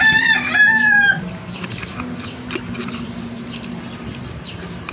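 A rooster crows once at the start, a pitched call in about three joined segments lasting roughly a second and a half. After it come a low steady hum and a few faint clicks.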